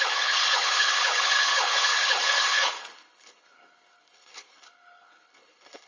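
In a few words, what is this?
car engine cranking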